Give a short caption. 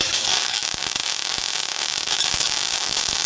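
MIG welder arc crackling and sizzling as it lays an outside corner weld on steel plate at a lower amperage setting.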